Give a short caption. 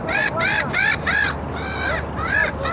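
A bird calling over and over.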